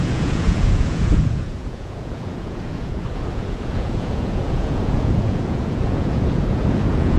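Surf washing up the beach in a steady rush, easing about one and a half seconds in and then building again, with wind buffeting the microphone.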